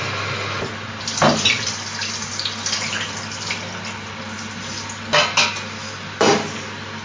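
Water poured from a stainless steel cooking pot into a steel kitchen sink, with the metal pot clanking several times: once about a second in, then a few times near the end.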